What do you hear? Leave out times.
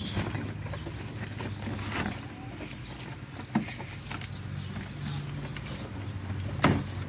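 A cardboard toy box being handled and pried open: scattered crinkles, taps and knocks of cardboard and plastic packaging, over a low steady hum.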